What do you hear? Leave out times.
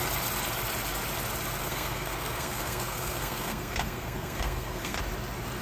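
Bulgogi and ribbon pasta sizzling in a stainless steel frying pan while being stirred with a wooden spatula, with scattered clicks of the spatula against the pan.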